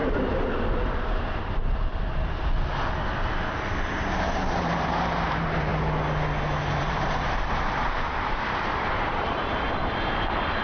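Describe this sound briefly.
Delta Boeing 757-200's twin Pratt & Whitney PW2037 turbofans on final approach for landing: a steady loud jet rumble.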